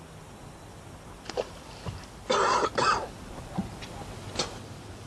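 A man coughing twice in quick succession, near the middle.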